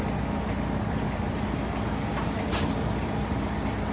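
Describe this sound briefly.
Toei city bus heard from inside the cabin.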